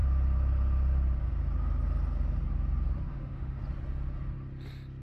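Telehandler engine running with a steady low hum that drops in level about a second in and again about two and a half seconds in, ending quieter. A short sharp click comes near the end.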